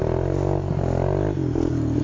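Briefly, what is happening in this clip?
A 250 ATV engine running steadily at low speed while the quad is ridden up on two wheels.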